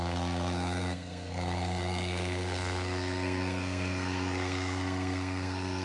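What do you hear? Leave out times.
John Deere tractor's diesel engine at high revs, working hard under load as it drives with its front wheels lifted.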